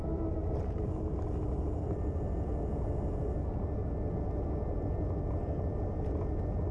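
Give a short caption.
Steady wind rumble on a moving action camera during a ride.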